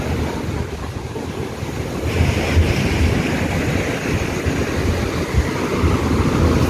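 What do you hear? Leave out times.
Sea surf washing onto a sandy beach, mixed with wind buffeting the microphone.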